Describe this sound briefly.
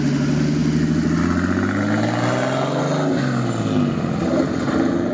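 Turbocharged Datsun 240Z's engine and exhaust as the car rolls close past and pulls away.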